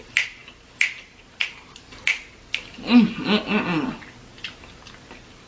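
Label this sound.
finger snapping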